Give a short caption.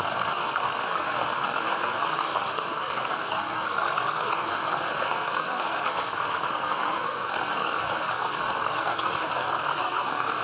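Water gushing steadily from a tubewell's outlet pipe into a concrete tank, a continuous pouring splash that holds even throughout.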